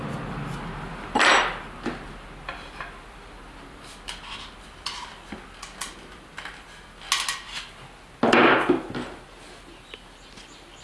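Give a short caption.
Wooden dowels and hand tools clattering as they are handled and set down on a workbench.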